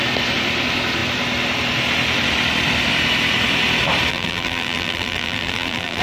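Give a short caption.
Toyota Avanza/Daihatsu Xenia four-cylinder petrol engine idling steadily in the open engine bay, running on freshly changed 5W-30 oil, with a few faint ticks.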